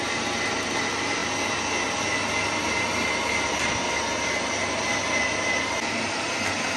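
Electric meat grinder running steadily as tomatoes are pressed through it, a constant motor noise with a thin high whine.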